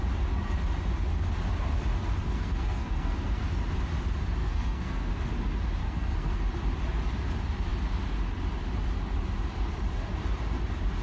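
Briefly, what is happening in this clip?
Cars of a manifest freight train rolling steadily past: a continuous rumble of steel wheels on the rails.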